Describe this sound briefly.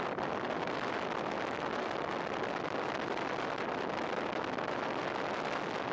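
Steady rush of wind and road noise from a fire engine driving at speed, heard through a microphone mounted on the outside of the truck, with the wind buffeting the microphone.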